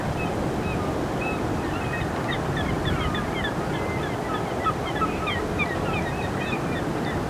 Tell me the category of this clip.
Soundscapes > Nature